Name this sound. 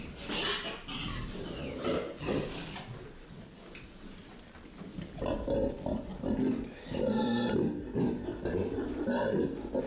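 pig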